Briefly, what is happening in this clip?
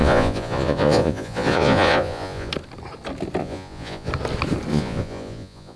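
Irregular knocks and clatter of plastic gear handled in a plastic fishing kayak, as a plastic fish-measuring board is lifted and stowed, bumping against the hull.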